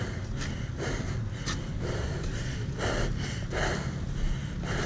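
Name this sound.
breathing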